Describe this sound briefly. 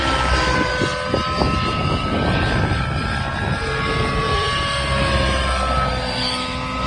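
Nitro-powered Protos 700 RC helicopter flying aerobatics: its glow engine and rotor whine run continuously, the pitch rising and falling as it manoeuvres, with a low rumble underneath.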